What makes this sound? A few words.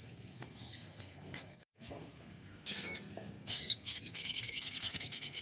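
sunbird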